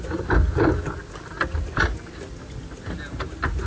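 Side-by-side UTV engine idling with a steady low rumble and a faint regular ticking, with two loud thumps about half a second and just under a second in.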